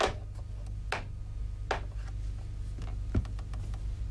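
A corded desk telephone's handset set down on its cradle, two sharp clicks at the start, followed by a few single clicks about a second apart over a low steady hum.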